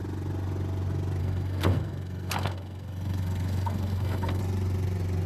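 Boat motor idling with a steady low hum. A sharp knock comes about two seconds in, followed by another click and a few lighter clatters in the boat.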